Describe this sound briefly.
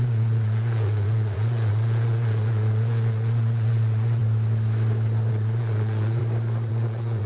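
Jet ski engine running steadily at low speed, a constant low drone with a steady hiss over it.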